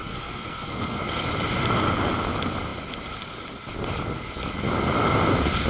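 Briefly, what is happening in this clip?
Wind rushing over the microphone and skis sliding over snow on a downhill run.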